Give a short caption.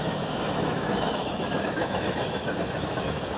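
Cars of a mixed freight train rolling past close by: a steady rumble and clatter of steel wheels on the rails.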